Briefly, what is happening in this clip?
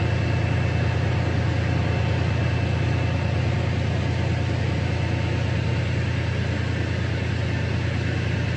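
Class 68 diesel locomotive's Caterpillar V16 engine idling steadily: a loud, even low rumble with faint steady tones above it.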